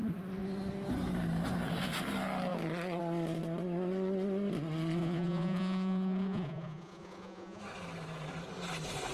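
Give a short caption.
Rally cars driving past at speed one after another, their engines revving hard and dropping back with each gear change. There are brief quieter gaps between cars.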